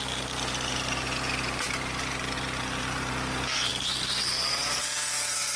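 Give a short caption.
Angle grinder grinding down a fresh weld on a steel railroad switch point, its motor pitch dipping and recovering as it is pressed into the metal. It runs continuously.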